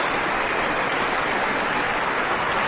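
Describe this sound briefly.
Large concert-hall audience applauding, a dense, steady, unbroken clapping.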